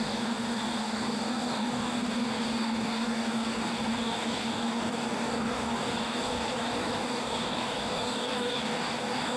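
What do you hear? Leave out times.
Insects chirping outdoors: a high, rapid, steadily repeated chirping runs throughout over a low steady hum.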